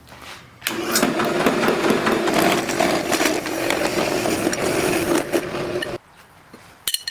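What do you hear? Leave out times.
Sharp metal clinks and knocks of small hand tools and steel square tubing on a steel workbench.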